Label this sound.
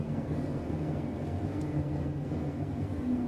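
hydraulic elevator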